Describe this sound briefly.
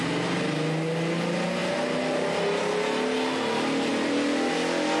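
Acura NSX NA2's stock V6, with an aftermarket intake and stock exhaust, making a full-throttle pull on a hub dyno.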